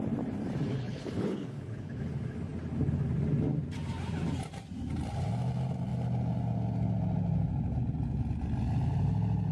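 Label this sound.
car engine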